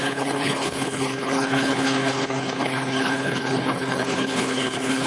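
Snowmobile engine running at a steady speed while under way, with one constant pitch over the rush of the ride.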